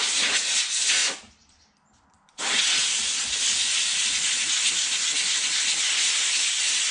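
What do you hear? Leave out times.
Compressed air hissing from a trigger blow gun on an air-compressor hose, blown through a backpack blower's panel air filter to clear debris. Three blasts.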